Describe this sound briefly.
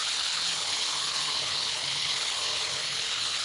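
Handheld electric sander running continuously against the wooden slats and frame of a partition.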